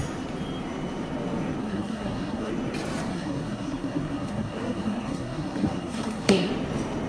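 Kagoshima City streetcars standing at a tram stop, a steady low hum and rumble from the trams' equipment. There is a short hiss about two and a half seconds in and a sharp metallic clank near the end.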